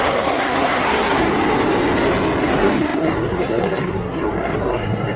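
F-16 fighter's single jet engine roaring loudly as the jet passes and flies away, the pitch sliding gently down and the roar fading slightly near the end.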